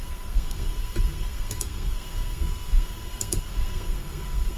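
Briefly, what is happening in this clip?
A few faint computer mouse clicks, some in quick pairs, over a low steady hum.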